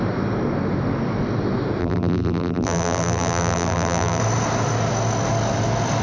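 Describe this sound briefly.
Lockheed C-130 Hercules transport's four turboprop engines running as it taxis: a steady propeller drone with a high turbine whine.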